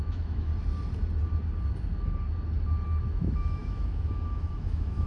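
Steady low rumble with a reversing alarm beeping again and again over it, and one sharp click near the end.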